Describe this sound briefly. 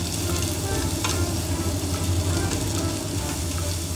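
Sliced onion and red bell pepper sizzling in a nonstick frying pan as they are stirred and tossed with chopsticks.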